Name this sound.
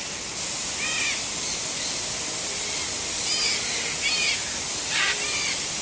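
birds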